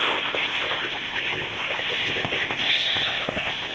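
A mass of pangasius catfish churning and splashing at the surface of a pond: a steady rush of water with scattered sharp splashes, one louder splash about two and a half seconds in.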